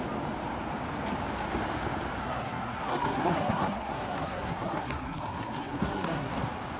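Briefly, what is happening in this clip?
Empty freight hopper cars rolling along the track, a steady rumble of wheels on rail.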